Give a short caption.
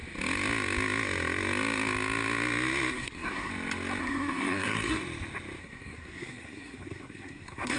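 Racing quad (sport ATV) engine ridden at race pace, revving hard and backing off again and again, its pitch rising and falling.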